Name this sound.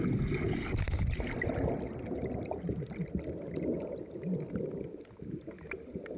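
splash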